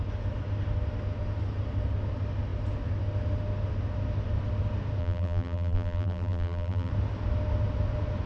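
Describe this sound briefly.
Standing EP1M electric locomotive giving off a steady drone.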